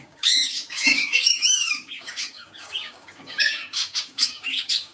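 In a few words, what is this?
parrot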